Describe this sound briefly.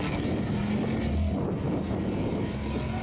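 Holden VK Commodore's V8 held at high revs through a burnout, its spinning rear tyres squealing on the bitumen.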